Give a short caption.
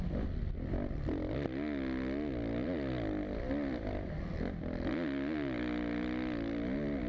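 Suzuki motocross bike's single-cylinder four-stroke engine racing hard, heard from a camera mounted on the bike. Its pitch climbs and drops over and over as the throttle is opened, shut and the gears change.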